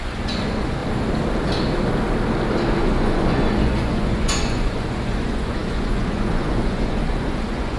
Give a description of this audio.
Under the bridge, The sound of water, Traffic Sound, Birdsong, Very hot weather